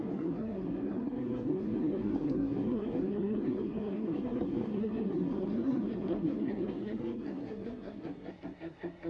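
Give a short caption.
Highland Railway 'Jones Goods' 4-6-0 steam locomotive hauling a mixed train.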